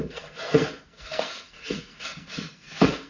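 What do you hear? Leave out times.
A cloth rag wiping wet stain off a cedar box in quick, repeated rubbing strokes, with a few louder thumps scattered through.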